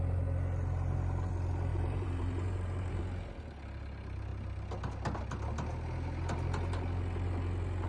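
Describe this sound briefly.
JCB 3DX backhoe loader's diesel engine working as the machine scoops and carries soil in its front bucket, the engine note stepping up and down several times with throttle and hydraulic load.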